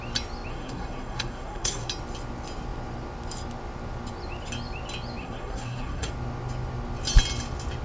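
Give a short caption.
Sharp clicks and cracks of a female northern cardinal's bill on seed and the plastic feeder tray.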